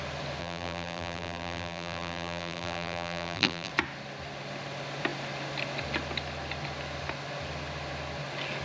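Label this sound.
machine hum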